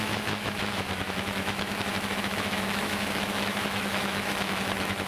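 DJI Phantom 2 quadcopter's motors and propellers in flight, a steady buzzing drone of unchanging pitch under a rushing hiss.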